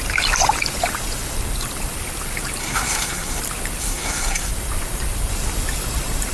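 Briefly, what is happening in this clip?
Ocean surf washing up a beach.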